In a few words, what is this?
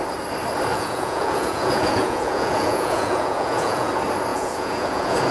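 train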